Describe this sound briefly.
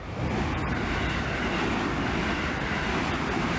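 An electric train passing through a level crossing at speed.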